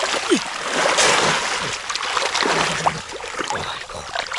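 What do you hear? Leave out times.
Shallow water splashing and sloshing as a conical bamboo polo basket trap is plunged again and again into flooded paddy water to trap fish.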